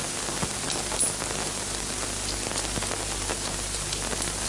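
Steady hiss and low mains hum of an old film soundtrack, with faint scattered crackling clicks.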